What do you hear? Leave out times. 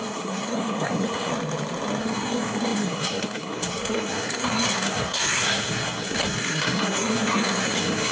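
1/10-scale Axial SCX10 III RC crawler's brushed 540 27T electric motor and gear drivetrain whining, its pitch rising and falling again and again with the throttle.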